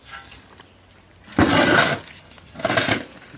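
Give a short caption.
A shovel scraping into soil and throwing it against the base of a steel-drum kiln for coconut-shell charcoal, packing earth around the drum's foot.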